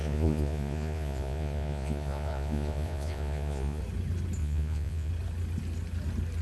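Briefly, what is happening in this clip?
A boat's motor running steadily with a low, even hum as it moves along the water.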